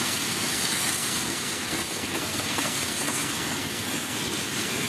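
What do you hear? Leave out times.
Loaded centerbeam flatcars of a freight train rolling past: a steady, loud rumble of steel wheels on the rails.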